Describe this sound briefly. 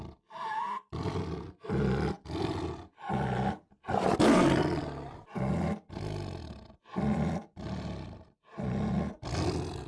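Big cats roaring and snarling in a quick run of short, choppy calls.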